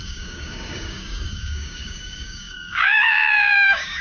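A person's high-pitched scream, about a second long and wavering slightly, about three seconds in. It is the cry of someone tripping over a snow-buried fire pit and falling into the snow.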